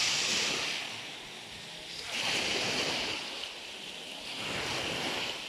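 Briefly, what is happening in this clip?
Small waves breaking and washing up a sandy beach.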